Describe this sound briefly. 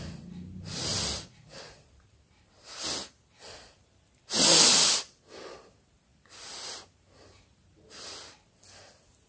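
A woman sniffing and breathing hard through her nose: about a dozen separate short sniffs.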